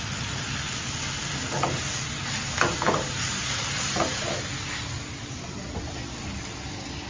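Water spinach stir-frying in an oiled frying pan over a gas burner: a steady sizzle as chopsticks toss the greens.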